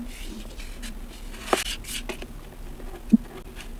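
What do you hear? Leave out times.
Kinetic sand crumbling and being scraped from plastic moulds with a small plastic tool: soft crumbly rustles and scratchy scrapes.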